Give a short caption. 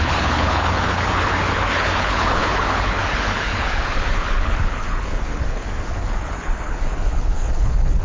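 Boeing 747-8F freighter's four GEnx turbofan engines at takeoff thrust during the takeoff roll and liftoff.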